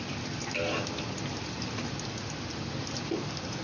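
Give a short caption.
Vegetable fritters (bakwan) shallow-frying in oil in a wok over medium-low heat with a steady sizzle.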